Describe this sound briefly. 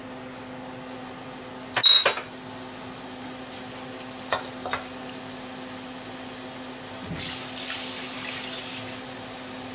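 Kitchen sink work: light clicks and knocks of stainless steel bowls and utensils.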